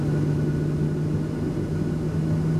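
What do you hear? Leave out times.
Cabin noise in a Boeing 737-700 waiting and taxiing for takeoff: a steady rumble of its CFM56 turbofans and cabin air.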